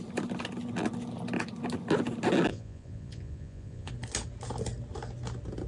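Wrapping paper crinkling and rustling in short, irregular bursts as it is folded and pressed around a small gift box.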